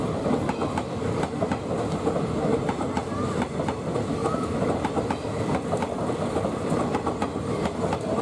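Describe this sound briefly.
A passenger express gathering speed close by on the next track.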